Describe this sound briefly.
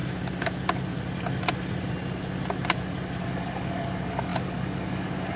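Infiniti G35's V6 engine idling steadily in Park, heard from inside the cabin, with several faint light clicks scattered over the hum.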